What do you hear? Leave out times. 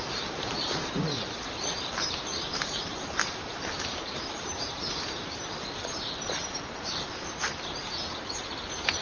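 Native bush ambience: a steady, high-pitched drone of insects, with many short bird chirps and calls scattered through it.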